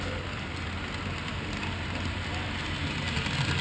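HO scale model freight train rolling past: the wheels of a string of hopper cars running steadily on the track, over a steady low hum, a little louder near the end as the caboose goes by.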